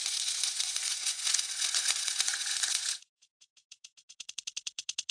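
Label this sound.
frying egg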